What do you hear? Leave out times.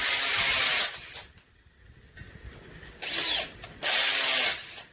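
Cordless drill run in six short bursts, each spinning up and winding down, with its bit working in a valve-guide bore of an aluminium Mitsubishi 4G93 cylinder head.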